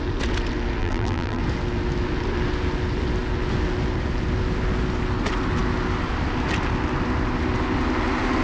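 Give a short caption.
Apollo Explore electric scooter riding along a city street, heard from a camera on its handlebars: steady road and wind rumble with a motor whine that slowly rises and falls in pitch with speed, and a few sharp knocks from bumps.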